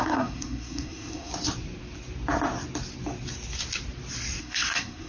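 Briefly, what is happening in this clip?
Origami paper rustling and crinkling as it is folded and creased by hand, in a few short, faint bursts.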